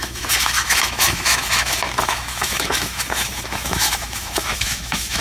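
A paper scroll being rolled up by hand: light rustling and scattered crackles of the paper, with two sharper crackles about one and two seconds in.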